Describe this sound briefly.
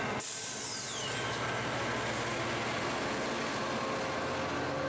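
Capitol Corridor bilevel passenger cars rolling past with their wheels squealing.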